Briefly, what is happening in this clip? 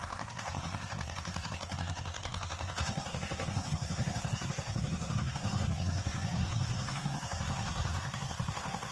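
Small tractor's engine running steadily while it drives and pulls a loaded trailer.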